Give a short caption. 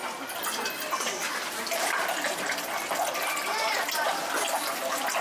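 Water running and splashing in a temple purification basin, with a few sharp knocks from the basin's ladles being moved about.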